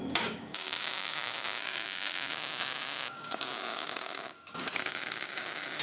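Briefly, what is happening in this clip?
Sheet-steel chimney parts clank and knock as they are handled. Stretches of steady harsh noise come between the knocks.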